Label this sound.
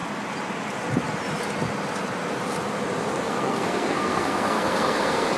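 jet ski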